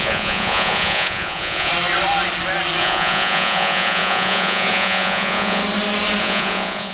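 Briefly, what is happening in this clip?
Several four-cylinder stock-car engines racing on a short oval track at once, their pitch rising and falling as the cars circulate.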